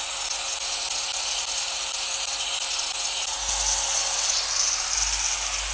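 Handheld angle grinder running with its cutting disc spinning free, a steady motor whine with a hiss; it gets louder about three and a half seconds in.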